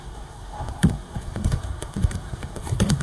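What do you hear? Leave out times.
Typing on a computer keyboard: irregular keystrokes.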